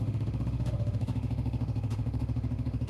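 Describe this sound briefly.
Motorcycle engine running as the bike is ridden.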